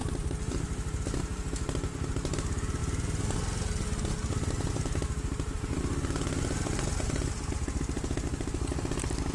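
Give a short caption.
Trials motorcycle engine running at low revs on a steep rocky climb.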